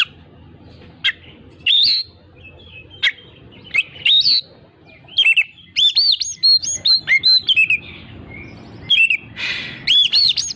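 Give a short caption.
Oriental magpie-robin singing: loud bursts of rapid, looping chattering notes, broken by short pauses, with a few slower slurred whistles mixed in.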